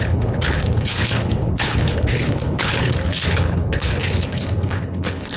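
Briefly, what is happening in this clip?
Domino tiles being shuffled on a tabletop.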